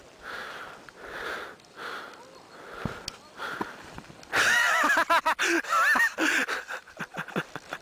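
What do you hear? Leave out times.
A person's voice.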